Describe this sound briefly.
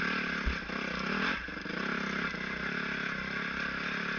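Yamaha YZ250F's single-cylinder four-stroke engine running under a rider on a rough trail, the revs rising and falling again and again with the throttle. The bike's chassis clatters and scrapes over the ground.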